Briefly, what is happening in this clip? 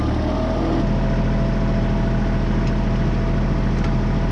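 Kubota compact tractor's diesel engine running steadily, its note shifting abruptly a few times. A few sharp clicks or knocks in the latter part.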